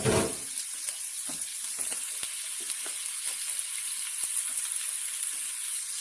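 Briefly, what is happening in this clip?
Sliced raw onions frying in hot oil in a non-stick pot: a steady sizzling hiss with fine crackles.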